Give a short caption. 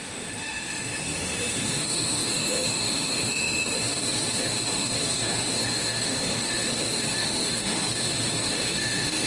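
Toilet paper rewinding and gluing-lamination line running, with a steady machine hum and several high steady tones.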